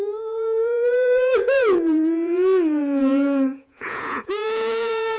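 A man howling like a dog: a long wavering howl that slides down in pitch, a sharp breath in, then a second howl that starts near the end.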